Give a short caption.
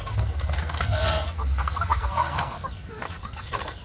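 A flock of chickens clucking and calling as they crowd round for feed, with a goose honking among them.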